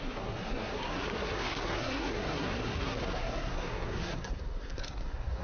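Wind buffeting the microphone of a body-worn action camera over surf washing against sea rocks: a steady rushing noise with a heavy low rumble.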